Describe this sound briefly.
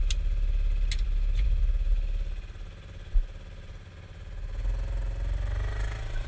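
Polaris RZR side-by-side engine running under way.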